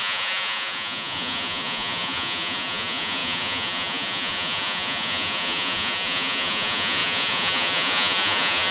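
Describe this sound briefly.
HO-scale model freight train rolling along sectional track: a steady rushing rumble of its wheels on the rails, growing louder in the later part.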